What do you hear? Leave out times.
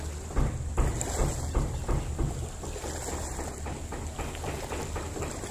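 Choppy sea water lapping and splashing below a low steady rumble, with scattered small knocks.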